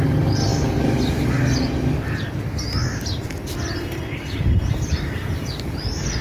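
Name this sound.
bird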